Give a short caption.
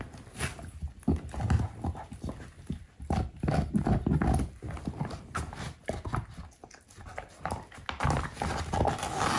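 Dog gnawing a lamb bone: irregular wet crunches and sharp clicks of teeth on bone.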